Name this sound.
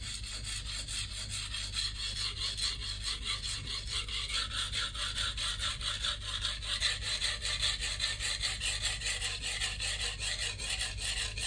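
knife sharpening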